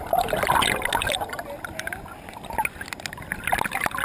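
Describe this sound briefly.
Whitewater heard from a submerged camera after a capsize.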